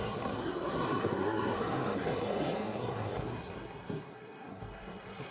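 Propane torch flame burning with a steady roar while it heats a coil of 85/15 brass wire to anneal it, easing off slightly about three and a half seconds in.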